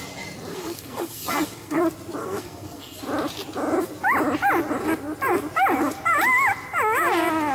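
Four-day-old Indian desi puppies crying: short, high, wavering whimpers, a few at first, then coming one after another from about halfway, ending in warbling up-and-down cries.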